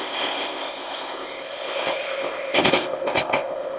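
Angle grinder with a cut-off wheel running and cutting through square steel tubing: a steady high whine over a bright hiss. In the second half a run of sharp knocks comes over it.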